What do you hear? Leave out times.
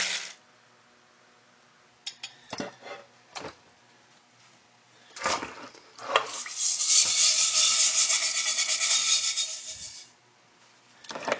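Hands-on work on a small tool's parts. A run of sharp clicks and clinks comes first.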